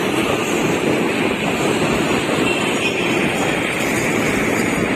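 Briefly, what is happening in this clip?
Steady road and traffic noise heard from a moving vehicle in dense city traffic: engines and tyres running continuously.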